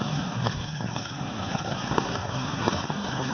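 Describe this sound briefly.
Heavy rain falling on the street and pavement, a dense steady hiss.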